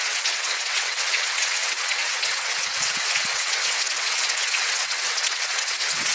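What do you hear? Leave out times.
Heavy rain pouring steadily onto a hard surface, a dense even hiss.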